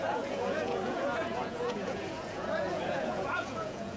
Place de la Réunion, Paris, France - Place de la Réunion 75020 Paris
Marché du dimanche matin Place de la Réunion
world listening day
18 July 2010